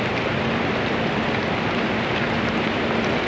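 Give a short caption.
Steady rushing noise, even and unbroken, with a few faint ticks.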